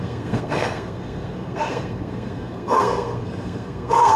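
A man breathing hard under exertion: about four forceful breaths, roughly one a second, the last the loudest.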